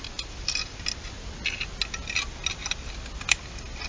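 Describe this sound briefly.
Irregular light clicks and short scrapes of hard objects against rock and broken shell, as a hand works a small metal tool into a rock crevice.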